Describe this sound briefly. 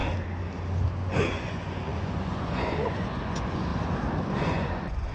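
Mountain bike riding fast down a leaf-covered dirt trail: tyres rolling over leaves and ground, with frequent knocks and rattles from the bike over bumps.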